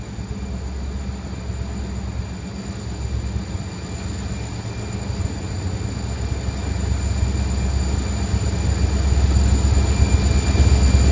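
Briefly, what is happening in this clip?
Wheeling & Lake Erie diesel freight locomotives approaching, their engines rumbling deep and getting steadily louder.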